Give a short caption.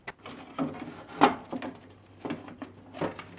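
Irregular clicks, knocks and rubbing of a black plastic shroud and its screws being worked loose and pulled out of an RV furnace's access bay.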